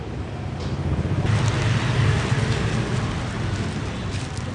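Steady low rumble of street traffic, with a louder hiss from about one and a half seconds in. Near the end come a few short crinkles of a plastic sheet as a gloved hand presses a banana flat.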